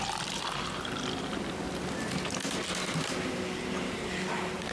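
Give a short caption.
Palm wine poured from a plastic jerrycan into a small cup, splashing softly, with a rising pitch as the cup fills. There are several light clicks and knocks from the plastic can being handled.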